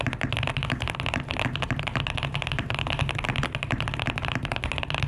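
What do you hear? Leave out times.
Fast, continuous typing on a QK65 custom mechanical keyboard fitted with lubed Alpaca linear switches, a POM plate and GMK doubleshot keycaps: a dense, unbroken stream of key clacks.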